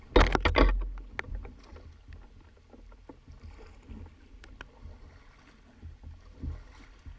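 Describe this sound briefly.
Kayak paddles dipping and splashing as a tandem kayak runs through choppy river water, with water rushing and scattered knocks of paddle on water and hull.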